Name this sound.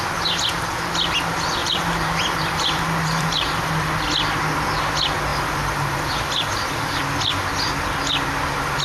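bird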